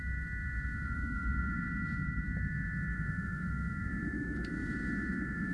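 Soundtrack drone: a steady high ringing of three close held tones over a low rumble.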